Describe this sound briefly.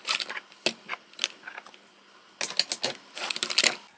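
Small objects being picked up, handled and set down on a wooden desk.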